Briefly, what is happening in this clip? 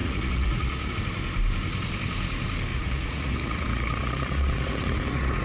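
Wind rushing over the microphone of a camera on a moving motorcycle, with the motorcycle running underneath.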